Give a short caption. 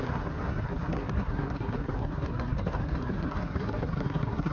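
Motorcycle, a chopper, running steadily at road speed, its engine note buried under wind rushing over the microphone.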